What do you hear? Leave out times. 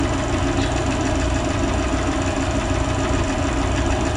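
Steady machine hum with a constant mid-pitched tone over a low rumble.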